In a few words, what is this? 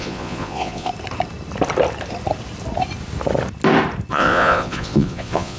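drinking glass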